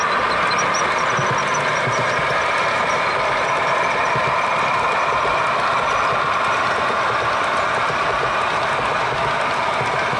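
HO scale model train rolling past close by: a steady rumble and clatter of the freight cars' metal wheels on the rails.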